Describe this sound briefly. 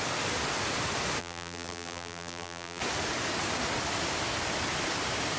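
Water of a rocky rainforest stream rushing steadily over boulders and small cascades, an even, unbroken rush.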